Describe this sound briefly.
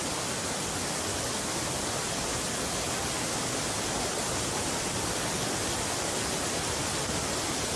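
Umbrella Waterfall's falling water: a loud, steady, even rush of water.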